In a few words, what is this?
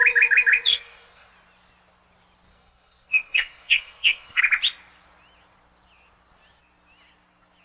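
bird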